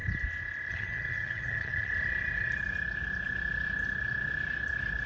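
Frogs calling: one long, steady, high-pitched trill held throughout, with a second, slightly higher trill overlapping it until about halfway. There are a couple of low thumps near the start.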